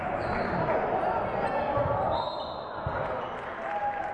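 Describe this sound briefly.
Basketball dribbling on a hardwood gym floor during a game, under steady shouting and chatter from players and spectators that echoes in the large gym.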